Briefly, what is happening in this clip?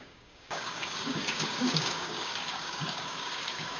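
Bathtub faucet running, water pouring from the spout into the tub.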